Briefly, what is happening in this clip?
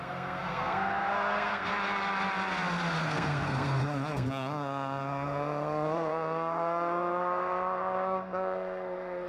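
Renault Clio rally car engine revving hard at full throttle.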